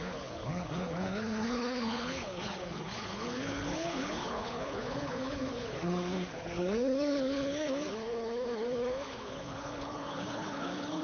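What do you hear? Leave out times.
Several radio-controlled short course race trucks running on the track, their motors revving up and down as they accelerate and brake through the corners.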